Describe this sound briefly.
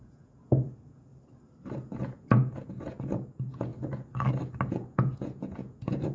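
A stone pestle (tejolote) mashing and stirring chile salsa in a volcanic-stone molcajete.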